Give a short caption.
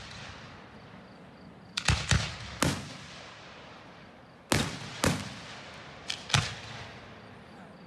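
Aerial fireworks exploding one after another: sharp booms at irregular intervals, often in quick pairs, each trailing off in a rolling echo.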